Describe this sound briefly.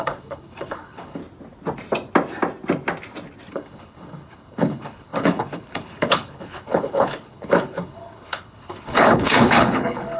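Scattered light clicks, clinks and knocks of hand tools and metal being handled, as when a car battery's terminal is being undone.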